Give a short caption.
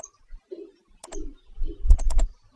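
Computer mouse buttons clicking: a dozen or so sharp clicks at uneven intervals, several in quick pairs and triples.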